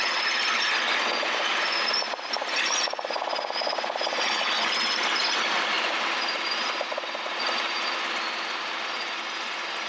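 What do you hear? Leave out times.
Robinson R22 Beta II helicopter heard from inside the cabin: the steady drone of its rotor and four-cylinder Lycoming piston engine.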